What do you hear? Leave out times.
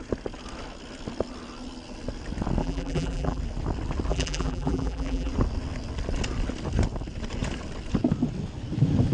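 Radon Swoop 170 mountain bike riding fast down a dirt forest trail: tyres rumbling over the ground, with frequent rattles and clacks from the bike over bumps.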